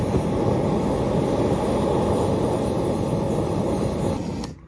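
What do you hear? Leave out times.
A run of sharp clinks and clatters of hard objects being handled.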